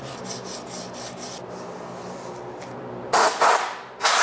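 Sandpaper rubbed by hand in quick back-and-forth strokes over a painted steel part to sand out a paint drip. After a short pause, an aerosol spray-paint can hisses in a few short bursts and then one longer spray.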